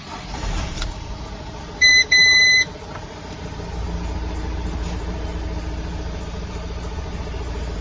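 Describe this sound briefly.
Renault R9M 1.6 dCi four-cylinder diesel engine starting up.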